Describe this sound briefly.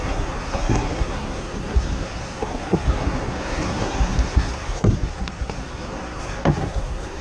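Small waves washing around a kayak in the shallows as it comes in to the beach, with some wind on the microphone and a few sharp knocks.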